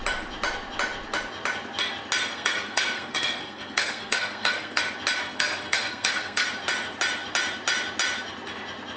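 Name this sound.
hammer on anvil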